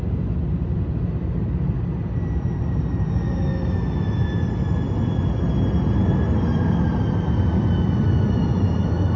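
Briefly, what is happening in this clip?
A train pulling into the station.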